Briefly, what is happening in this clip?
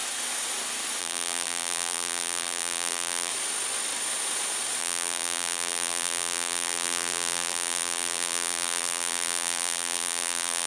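A 220 V electric power drill running continuously, spinning a flycutter in a lathe milling fixture as it cuts across an aluminium bar: a steady high-pitched motor whine over a constant rushing cutting noise.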